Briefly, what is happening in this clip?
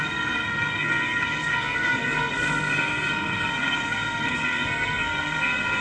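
Union Pacific intermodal freight train rolling slowly past: a steady rumble of wheels on rail with light clatter. Over it runs a continuous high-pitched squeal made of several steady tones.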